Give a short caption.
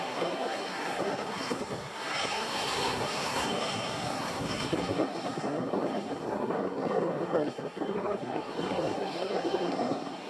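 Business jet's turbofan engines running at taxi power: a steady rushing hum with a thin, high turbine whine.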